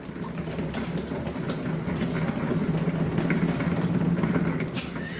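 Cat exercise wheel rolling as a kitten runs in it: a steady low rumble that grows louder toward the middle and eases near the end, with scattered light clicks.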